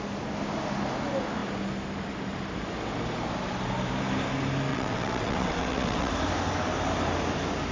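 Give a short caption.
Suzuki Inazuma 400's air/oil-cooled inline-four idling steadily through a 4-into-1 exhaust with a WR'S slip-on silencer.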